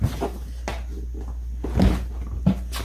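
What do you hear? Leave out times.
Handling noises: a few knocks and thumps.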